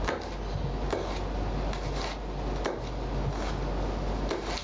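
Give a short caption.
Kitchen knife slicing and chopping garlic cloves on a plastic cutting board: irregular sharp knocks of the blade against the board, some in quick runs.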